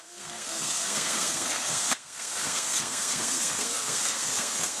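Fireworks castle burning: a loud, steady hiss of spark fountains and spinning fire wheels, with two sharp bangs, one just after the start and another about two seconds in.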